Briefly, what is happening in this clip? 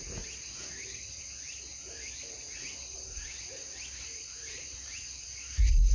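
Night insect chorus of crickets and other singing insects, a steady high-pitched trill, with scattered sharp clicks.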